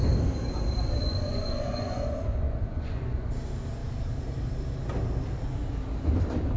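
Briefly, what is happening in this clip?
A New York City subway train pulling into the station: a loud, steady rumble of steel wheels on the rails.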